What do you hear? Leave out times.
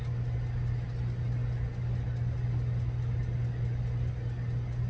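A steady low hum of room tone.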